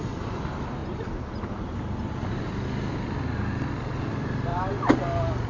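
Motor scooter engine running at low revs as the scooter rolls slowly, a steady low hum. About four and a half seconds in, a short voice and a sharp click.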